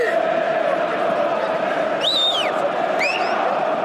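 A man's loud, high-pitched whistles over steady stadium crowd noise: one rising and falling whistle about two seconds in, then a shorter rising one a second later. It is a football manager whistling from the touchline to get a player's attention.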